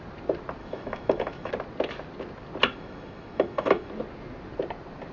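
Hand screwdriver turning a small screw into a plastic cord hold-down bracket: faint, irregular clicks and creaks as the screw is worked in by hand, spaced about half a second to a second apart.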